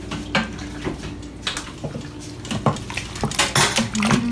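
Wooden spoon stirring thick macaroni and cheese in a stainless steel Instant Pot inner pot: irregular knocks and scrapes against the metal, loudest about three and a half seconds in.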